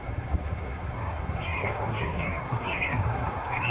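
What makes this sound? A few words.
bird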